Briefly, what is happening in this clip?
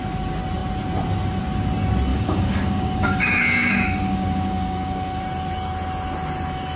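D&S Quicksilver in-bay automatic car wash gantry running its wash cycle over a pickup truck.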